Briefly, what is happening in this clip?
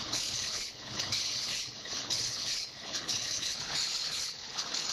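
Automatic band-saw blade sharpening machine running: its electric motor drives a grinding wheel into the saw teeth while the pawl feed steps the blade on tooth by tooth.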